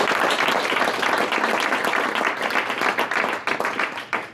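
Audience applauding, the dense clapping thinning to a few scattered claps and dying out near the end.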